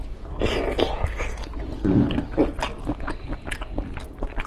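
Close-miked mouth sounds of a person eating sweet-and-spicy marinated shrimp: wet chewing with many sharp smacks and clicks.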